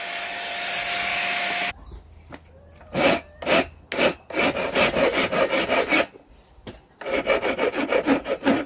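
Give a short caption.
Angle grinder with a cutting disc running through copper pipe.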